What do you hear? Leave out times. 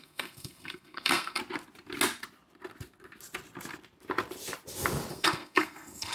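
Hard plastic helmet being handled while a visor is pressed into it: a run of sharp clicks and knocks.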